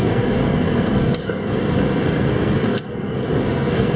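Steady cockpit noise inside an Antonov An-225 Mriya: a dense low rumble of engines and airflow. Two sharp clicks come about one and a half and three seconds in, each followed by a brief dip in the noise.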